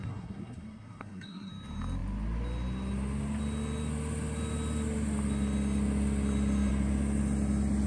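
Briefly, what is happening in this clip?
Diesel engine of a backhoe loader running as it drives along a dirt track.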